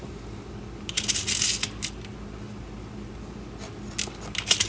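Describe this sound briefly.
Scattered small clicks and taps of tiny screws and metal hardware being handled and fitted into a 3D-printed plastic frame.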